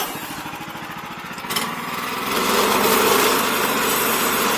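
A small engine running steadily, getting louder about two and a half seconds in.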